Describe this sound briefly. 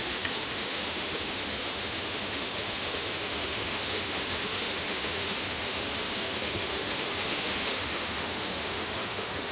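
River rapids rushing steadily over and between rocks.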